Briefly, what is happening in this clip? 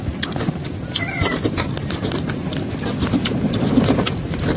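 Close-miked eating sounds: chewing and lip smacking on pork liver curry and rice, a string of short wet mouth clicks.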